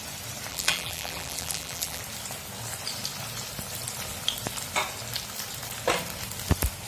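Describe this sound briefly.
Gram-flour-battered fish pieces deep-frying in hot oil in a steel kadai: a steady sizzle with scattered pops and crackles.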